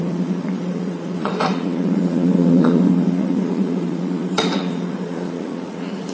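Handling noise of a metal microphone boom arm and shock mount being fitted together by hand: rubbing and a few light metallic clicks, the sharpest about four and a half seconds in, over a steady low hum.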